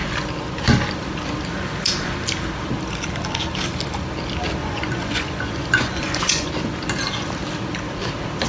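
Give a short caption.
Metal fork clicking and scraping on a plate as salad is speared, with soft chewing between.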